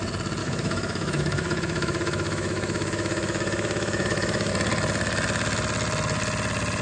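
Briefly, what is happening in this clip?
Small model steam engine running steadily, its boiler fired by a hydrogen gas burner, with the gas valve serving as the throttle.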